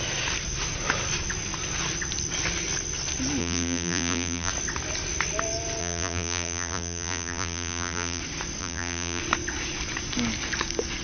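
Steady high-pitched chorus of night insects, with scattered light footsteps brushing through grass.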